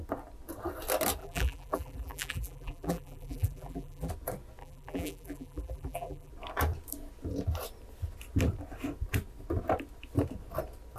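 Thin 1.2 mm craft wire being pulled taut and wound by hand around a thicker wire frame: irregular rubbing, scraping and small metallic clicks, with a couple of sharper clicks in the second half.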